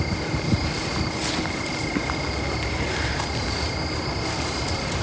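Evening chorus of crickets in a grassy prairie: a steady, unbroken high trill with a fainter, wavering higher shimmer.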